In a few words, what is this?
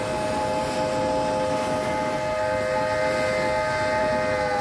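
steam whistle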